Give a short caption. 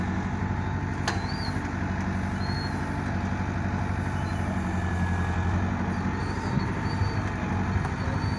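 Tractor loader backhoe's engine running steadily while the front bucket pushes soil.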